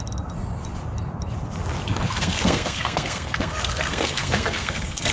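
Hooked coho salmon thrashing and splashing at the surface beside a kayak, starting about one and a half seconds in and growing busier, with a landing net dipped into the water near the end.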